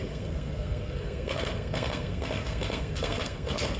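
Footsteps crunching on dirt, with gear rustling close to a head-mounted camera, over a low wind rumble. Uneven crunches begin about one and a half seconds in.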